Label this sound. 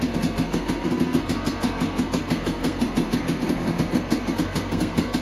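dirt bike engine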